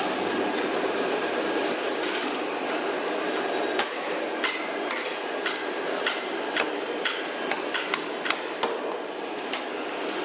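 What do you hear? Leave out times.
Irregular sharp metallic knocks and taps, like hammer blows, over a steady background noise.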